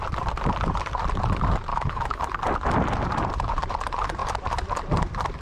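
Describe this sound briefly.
Horses' hooves clip-clopping on asphalt in rapid, even beats, the ridden horse close by and others ahead.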